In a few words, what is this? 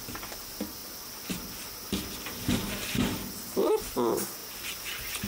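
puppy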